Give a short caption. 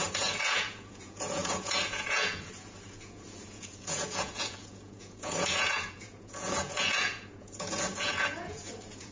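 Kitchen knife chopping broccoli leaves on a glass cutting board, the blade tapping the board in quick runs of strokes with short pauses between them.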